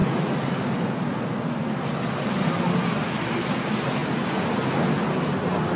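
Steady wash of small waves against shoreline rocks, with some wind on the microphone.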